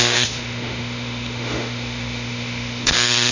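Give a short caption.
High-voltage arc from a 10,000-volt, 23 mA oil-furnace ignition transformer, drawn off its terminal with a metal rod and buzzing loudly.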